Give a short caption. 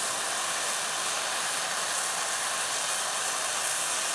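Boiler blowdown on a Farquhar overtype engine's riveted steam boiler: steam and hot water blasting out of the valve at the base of the boiler as a loud, steady hissing rush.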